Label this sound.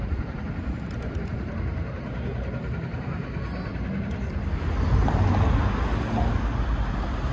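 traffic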